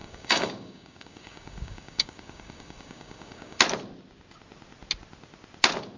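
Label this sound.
rifle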